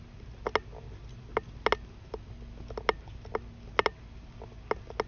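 Footsteps on a concrete sidewalk: sharp, irregular clicks about every half second to a second, some in quick pairs, over a steady low rumble.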